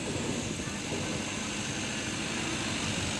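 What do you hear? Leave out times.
Heavy truck engines running on a muddy road.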